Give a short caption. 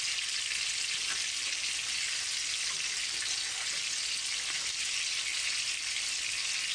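Ground-beef mini seekh kebabs sizzling as they fry in a pan: a steady, even hiss with a few faint crackles.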